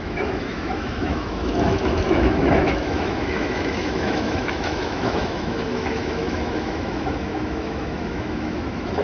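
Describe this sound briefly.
Demolition excavator breaking up a concrete building with its hydraulic crusher: the machine's engine runs steadily under continuous crunching and grinding of concrete.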